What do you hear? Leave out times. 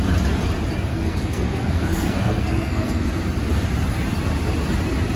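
Intermodal freight cars of a slow Norfolk Southern train rolling past, a steady rumble of wheels on the rails.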